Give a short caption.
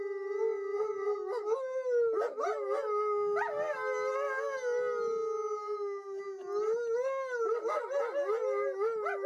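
Two wolves howling together in long, overlapping, wavering howls.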